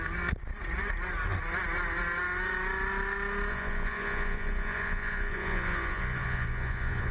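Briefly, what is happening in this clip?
Rotax Max 125 cc two-stroke kart engine heard close up from on board, its pitch climbing steadily as the kart accelerates and falling away several times as the driver lifts for corners.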